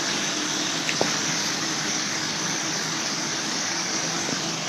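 Heavy rain falling onto standing water, a steady hiss of splashing drops.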